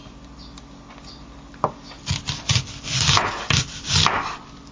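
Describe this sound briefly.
Kitchen food-prep sounds: a knife slicing a tomato against a wooden cutting board and a plastic salad spinner being handled, heard as scattered knocks, taps and rustles.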